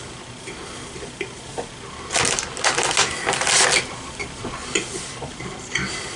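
Crinkly plastic cookie packaging being handled: a quick cluster of sharp crackles and clicks lasting about a second and a half, then a few scattered lighter clicks.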